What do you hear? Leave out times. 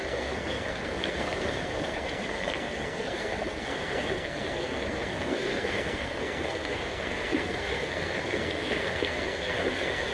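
Shallow creek riffle running over stones: a steady rush of flowing water.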